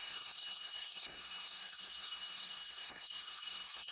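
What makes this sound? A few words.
miter saw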